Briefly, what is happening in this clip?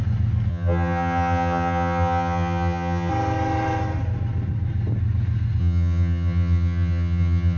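Norfolk Southern GE diesel locomotive sounding its multi-note air horn as it comes up and passes close by.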